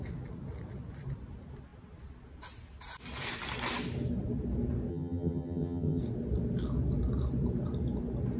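Aluminium foil crinkling under the fingers as soft cloud bread is pulled apart on it, in one rustling burst of about a second and a half some two and a half seconds in, over a low steady hum.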